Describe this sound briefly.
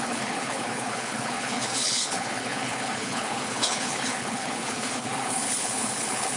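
A thick slab of seasoned pork belly sizzling steadily on a wire grill over an open fire, with a few light clicks.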